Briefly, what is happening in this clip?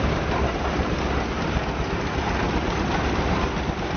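Case steam traction engine running steadily as it moves along on its steel-cleated wheels, with other tractor engines running in the background.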